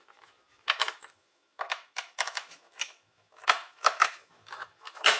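Small screwdriver clicking and scraping against the screws and plastic base panel of a Lenovo ThinkPad E450 laptop as the screws are undone: irregular clusters of short, sharp clicks with brief gaps between them.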